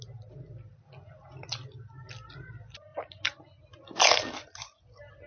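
Close-up mouth sounds of eating: biting and chewing with small wet clicks, and a loud crunch about four seconds in as a whole pani puri shell is bitten.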